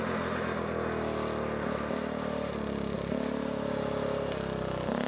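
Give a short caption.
Speedway motorcycle's single-cylinder engine running hard on ice.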